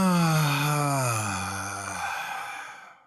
Sound effects > Human sounds and actions
Man- Sigh, weary exhalation 2
A man's weary sigh.
a, boyfriend, few, lending, me, recordings, voice